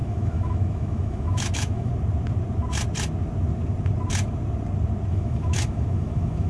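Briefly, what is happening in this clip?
A steady low rumble runs throughout.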